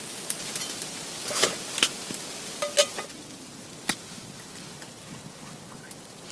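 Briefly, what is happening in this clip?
Food sizzling in a frying pan, with sharp clicks and scrapes of a cooking utensil against the pan.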